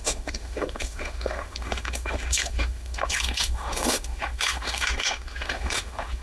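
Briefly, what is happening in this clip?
Close-miked mouth sounds of a person eating: chewing and biting with many irregular clicks and crunches, over a steady low hum.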